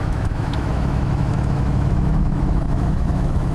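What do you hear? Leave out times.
Wind buffeting a 360fly action camera's microphone while cycling, with road traffic alongside.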